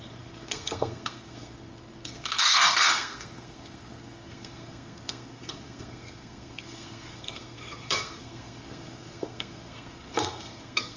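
Clear tape pulled off a handheld dispenser roll: one loud ripping screech about two and a half seconds in, with a few short clicks and taps as strips are torn off and pressed onto a vase.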